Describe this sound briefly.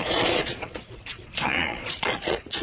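Noodle slurping and chewing: a run of short, noisy slurps of hot-and-sour sweet-potato starch noodles.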